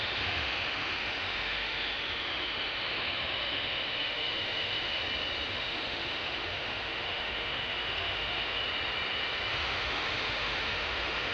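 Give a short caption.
Panavia Tornado's twin RB199 turbofan jet engines running with a high whine.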